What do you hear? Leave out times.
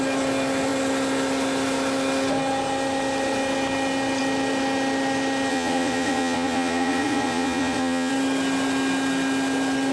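Electric forklift-battery changing machine running: a loud, steady electric hum, one held tone with overtones that does not change.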